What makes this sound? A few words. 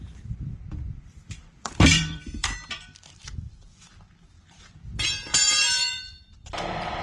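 tire inflation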